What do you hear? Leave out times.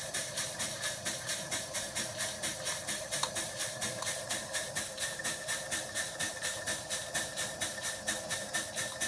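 Miniature gas-fired live-steam Case traction engine working hard under load from a belted Baker fan.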